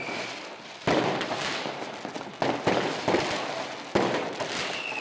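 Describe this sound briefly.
Fireworks and firecrackers going off all around in a dense, continuous run of sharp bangs and crackles. Short whistles falling in pitch come through several times.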